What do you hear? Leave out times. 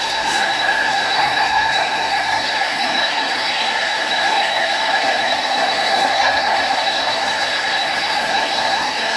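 Model passenger train running along the track: a steady whine of motors and gears with wheel noise.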